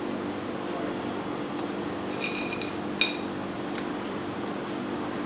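Light taps and clinks of fried chicken pieces and fingers against a white bowl as they are set around its rim: a few short clicks a little over two seconds in, a sharper clink about three seconds in and a smaller tick at four seconds, over a steady room hum.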